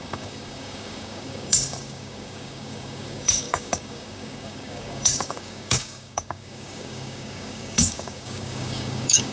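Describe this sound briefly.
Hand sledgehammer striking a row of steel plug-and-feather wedges set in drilled holes in a stone block, driving them in to split the block along the line.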